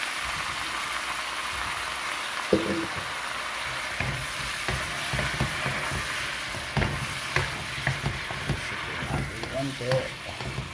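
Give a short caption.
Shrimp frying in butter and garlic in a wok, sizzling, while a wooden spatula stirs them, scraping and knocking against the wok.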